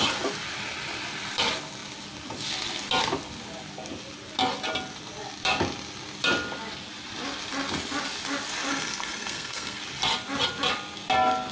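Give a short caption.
Chinese cabbage stir-frying in a wok with a steady sizzle, while a metal spatula scrapes and taps the pan.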